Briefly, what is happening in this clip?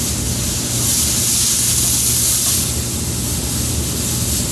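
Airbrush spraying paint in hissing bursts.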